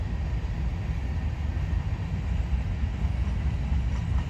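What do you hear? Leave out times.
CSX freight train of covered hopper cars rolling past, its steel wheels on the rails making a steady low rumble.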